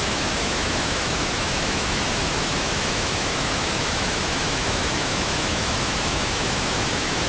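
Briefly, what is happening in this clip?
Steady white noise: an even, unchanging hiss with no breaks, bright in the treble.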